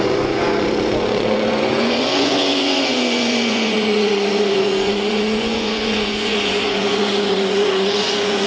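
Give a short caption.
Diesel engine of a Dodge Ram pickup pulling truck at full throttle dragging a weight sled: the engine note climbs as it launches.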